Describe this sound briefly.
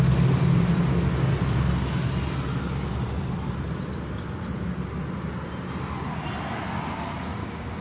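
Road traffic.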